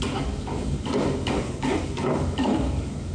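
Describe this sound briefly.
A cooking utensil knocking and scraping in a frying pan while tomato-and-pepper menemen is stirred.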